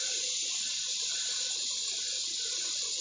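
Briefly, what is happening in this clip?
Juice from cooked chicken poured from a plastic container in a thin, steady stream into a pot: a continuous watery hiss.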